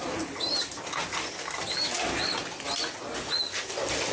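Fantail pigeons cooing softly while they feed, with short clicks and a faint high chirp repeating roughly every half second.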